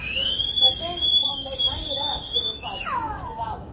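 Bicycle brakes squealing: a loud, high-pitched squeal held for about three seconds that slides down in pitch and fades as the bike slows.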